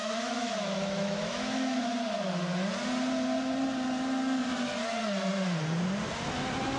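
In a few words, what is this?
drone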